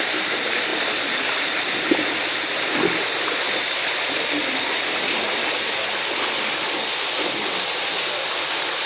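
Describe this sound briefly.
Steady rushing hiss of a low-flow waterfall spilling down a rock face into a plunge pool.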